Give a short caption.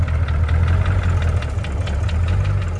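The engine of a circa-1982 dump truck idling with a steady low rumble.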